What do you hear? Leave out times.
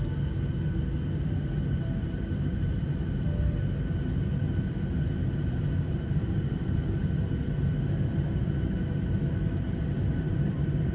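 Airliner cabin noise while taxiing: the jet engines run at idle, giving a steady deep rumble with a constant hum that holds unchanged throughout.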